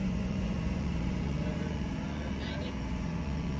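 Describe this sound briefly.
A race car's engine idling.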